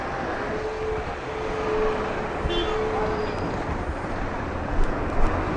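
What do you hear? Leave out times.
Street traffic: passing motorbike and car engines over steady road noise.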